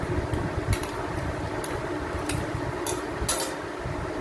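A steel spoon scraping and knocking on a steel plate and plastic mixer jar while soft peeled tomato pieces slide in, a handful of short sharp clicks, over a steady background hum.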